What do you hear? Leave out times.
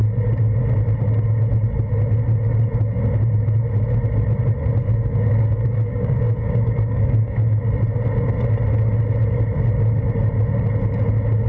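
Steady loud rumble of wind and road vibration picked up by a handlebar-mounted GoPro Hero 2 in its waterproof housing while a bicycle rolls over wet pavement. The level holds even throughout.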